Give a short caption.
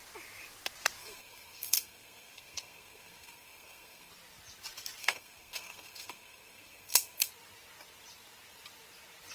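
Dry sticks snapping sharply as they are broken by hand for firewood, a dozen or so cracks at irregular intervals, over the steady hiss of a shallow stream.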